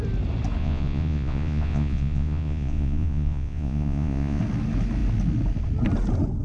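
Wind buffeting the microphone of a camera mounted on a hang glider's frame as the glider flies low and fast. It is a loud, steady low rumble throughout.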